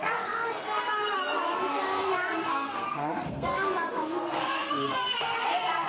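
Several voices talking over one another, children's voices among them.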